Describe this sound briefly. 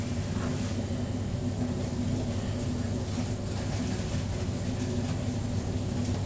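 Steady low hum under a wide pan of chopped bopis being stirred with a wooden spatula, with a few faint scrapes of the spatula through the meat.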